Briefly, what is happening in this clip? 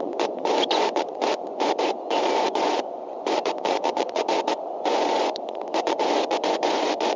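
Steady static-like hiss and rushing noise on a live nest-cam audio feed, repeatedly breaking up in rapid brief dropouts.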